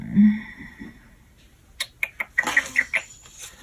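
A short hummed 'hmm' of thought near the start. Then, about two seconds in, a second-long cluster of quick clicks and small high squeaks as sticker sheets are handled.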